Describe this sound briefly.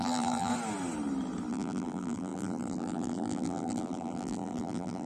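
Chainsaw running throughout.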